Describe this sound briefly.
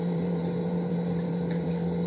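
Steady low hum over a faint hiss, unchanging throughout.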